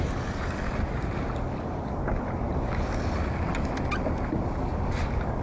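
Wind rumbling steadily on the microphone, with water lapping against a fishing kayak's hull. A few faint clicks come about three and a half seconds in.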